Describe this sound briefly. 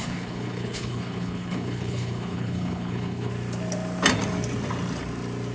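Belshaw Century C-100 donut machine running, its electric conveyor drive and dropper motors humming steadily, broken by a few sharp clacks.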